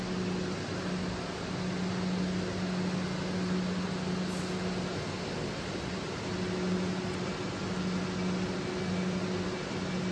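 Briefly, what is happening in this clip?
Steady electric hum of a Southern electric train standing at the platform, pulsing unevenly, over the station's background noise.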